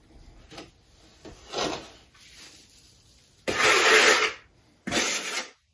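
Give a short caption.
Flat trowel scraping and smearing thick thinset mortar onto a wall in uneven strokes, with now and then a sharp click or knock as the trowel scoops more thinset from a plastic bucket.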